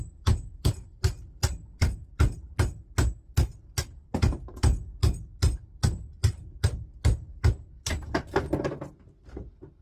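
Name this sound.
hammer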